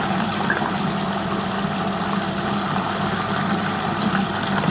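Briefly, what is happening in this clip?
Water swirling steadily in a whirlpool vortex and draining through the hole at its centre, over a steady low hum, with a few scattered light ticks.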